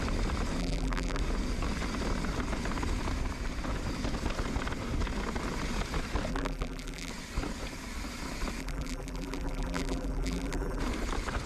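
Wind buffeting an action camera's microphone on a fast mountain bike descent, mixed with tyre noise on dirt and short rattling knocks from the bike over rough ground. The noise drops about a second before the end.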